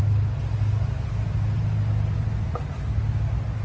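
Steady low rumble throughout, with a faint small click about two and a half seconds in.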